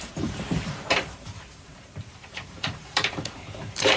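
Light metallic clicks and scrapes of a door lock being worked open by hand, with a busier run of clicks and rattling near the end.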